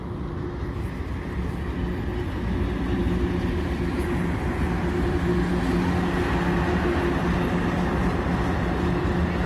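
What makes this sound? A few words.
freight train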